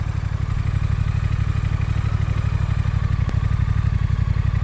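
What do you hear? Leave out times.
Triumph Thruxton R's 1200 cc parallel-twin engine idling steadily, with six quick throttle blips, each revving up and dropping straight back to idle.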